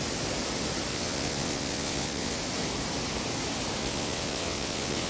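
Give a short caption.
Steady, loud rush of water from a large waterfall, an even noise with no breaks.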